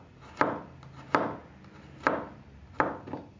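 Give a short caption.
Chef's knife slicing garlic cloves on a plastic cutting board.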